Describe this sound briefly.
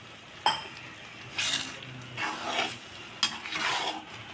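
Metal spatula stirring and scraping milk-soaked vermicelli around a pan.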